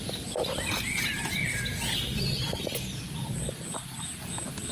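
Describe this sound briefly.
Farmyard poultry, turkeys among them, calling now and then, with a few sharp knocks scattered through.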